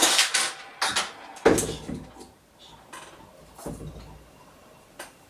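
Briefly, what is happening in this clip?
A cordless drill being picked up and handled on a workbench.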